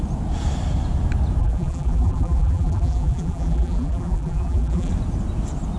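Wind rumbling on the camera microphone: a steady low buffeting that swells slightly about half a second in, with a few faint, scattered high chirps.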